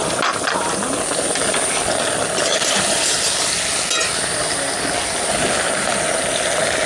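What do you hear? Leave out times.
Onions, capsicum and green chillies sizzling steadily in hot oil and sauce in a metal wok.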